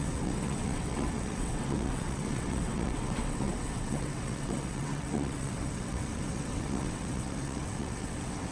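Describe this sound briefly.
Cabin running sound of a 1995 Nissan Diesel RM (U-RM210GSN) route bus under way, its FE6 diesel engine and driveline running steadily.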